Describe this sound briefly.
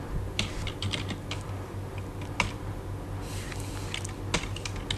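Computer keyboard keystrokes, scattered sharp clicks as a terminal command is typed out and entered, over a steady low hum.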